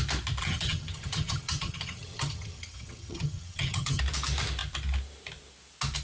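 Typing on a computer keyboard: two runs of quick key clicks, with a short pause about two and a half seconds in.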